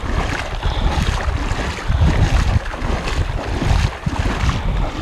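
Wind buffeting the microphone in uneven low gusts, over small waves lapping in shallow seawater.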